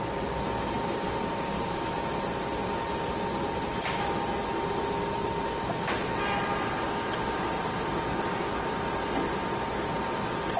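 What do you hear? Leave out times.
1956 Warner & Swasey 3A turret lathe.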